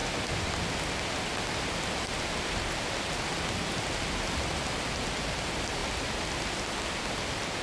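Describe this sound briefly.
A faint, steady hiss that does not change.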